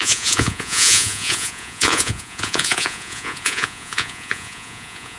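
Handling sounds of a paper workbook and a smartphone on a desk: a short rustle of pages and a string of light knocks and clicks, the loudest about two seconds in.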